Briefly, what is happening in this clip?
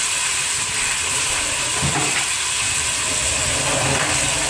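Pork pieces sizzling in hot oil in a stainless steel pot, a steady frying hiss.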